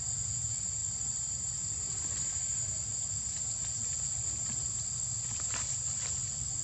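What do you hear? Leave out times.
Steady, high-pitched drone of insects, unbroken throughout.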